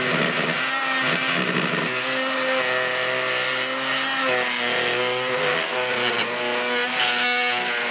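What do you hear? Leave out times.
Handheld power saw cutting into the old wooden bathroom floor, running steadily with its pitch shifting as the load changes, in several passes.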